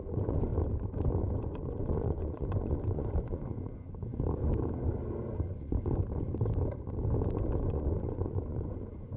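Wind buffeting an action-camera microphone together with the rumble of mountain bike tyres on a dry dirt trail at speed, with small clicks and rattles from the bike and loose stones.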